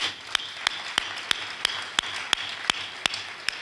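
Hand clapping: one pair of hands claps steadily and evenly, about three claps a second, in applause for the speaker who has just finished.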